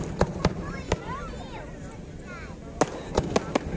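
Fireworks going off in a string of sharp bangs: several in the first second, then a quick run of four or five near the end, with voices in the background.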